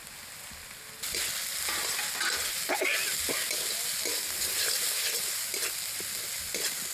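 Ground coriander hitting hot oil in a metal kadai, bursting into a steady sizzle about half a second in, with a spatula scraping and tapping the pan as the spices are stirred and fried.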